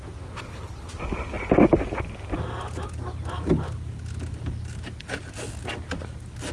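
Hands handling a stiff plastic cone cut from a bucket while it is zip-tied, with scattered light clicks and scrapes. A brief, much louder clatter comes about one and a half seconds in.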